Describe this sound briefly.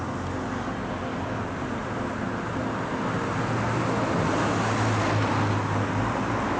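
Road traffic on a busy street.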